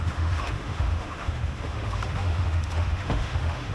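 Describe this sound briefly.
Low, uneven rumble of wind buffeting the microphone, with a few light clicks and knocks.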